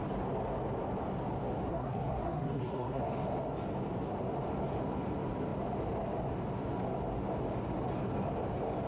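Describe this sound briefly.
A Shanghai Metro Line 9 train running at speed, heard from inside the car: a steady, loud rumble of wheels on rail and traction motors with a faint, even whine.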